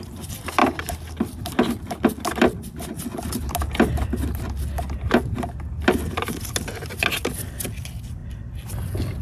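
Irregular clicks and light rattles of a plastic connector cap and wiring being handled and fitted by hand for an LED headlight bulb, over a faint steady low hum.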